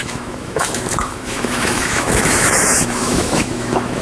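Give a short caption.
Close-miked chewing and mouth sounds of a man eating a sausage, egg and cheese bagel sandwich: irregular wet smacks, crackles and small clicks as he bites and chews.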